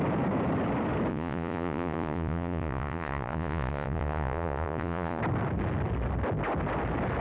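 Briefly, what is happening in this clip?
Battle sound of artillery shell bursts and gunfire.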